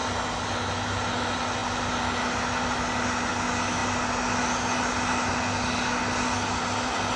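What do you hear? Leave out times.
Heat gun running steadily, its fan blowing hot air with a rush of air over a steady motor hum, shrinking heat-shrink tubing onto a coil spring.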